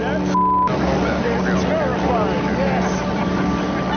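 A short censor bleep, one steady beep covering a word about half a second in, over talk, with a steady low mechanical drone underneath throughout.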